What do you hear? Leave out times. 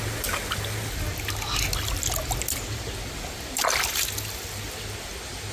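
Hands washing in shallow stream water.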